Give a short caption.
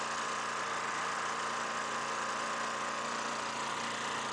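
Toro walk-behind lawn mower's small single-cylinder engine running on wood gas, fed by hose through a copper valve manifold, at a steady idle.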